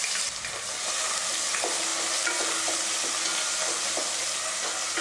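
Chopped small onions frying in hot oil in a pan, giving a steady sizzling hiss; they have only just gone in.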